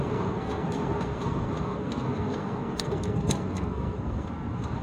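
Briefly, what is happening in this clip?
Surly Bridge Club bicycle on the move: a steady rush of wind and tyre noise, with scattered sharp clicks and rattles.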